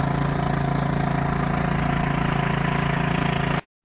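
A small boat motor running steadily at constant speed, an even low hum that cuts off suddenly near the end.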